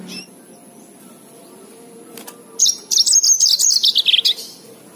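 Yellow-fronted canary singing a fast burst of high twittering notes for about two seconds, falling in pitch toward the end.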